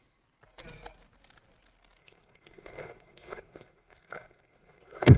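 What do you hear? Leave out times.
Foil trading-card pack wrapper being torn open and crinkled by hand: faint scattered crinkles.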